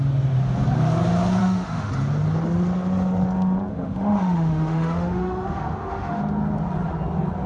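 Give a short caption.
Nissan 350Z's V6 engine revving up and down through a drift, its pitch rising and falling again and again, over tyres skidding and squealing on asphalt.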